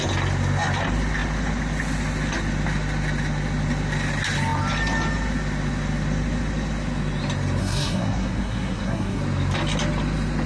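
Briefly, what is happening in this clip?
JCB backhoe loader's diesel engine running steadily, with several sharp knocks and clanks scattered through it as the machine works.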